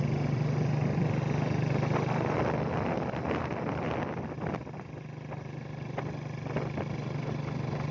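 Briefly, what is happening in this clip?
Small motorcycle engine running steadily while being ridden, a constant low hum with road and air noise.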